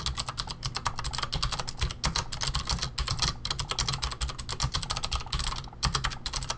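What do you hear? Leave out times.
Continuous typing on a Dolch Inet 386 keyboard: plate-mounted Cherry MX Blue switches clicking under thin doubleshot ABS keycaps, with a few short pauses.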